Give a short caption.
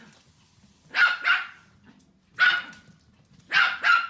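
Pomeranian barking.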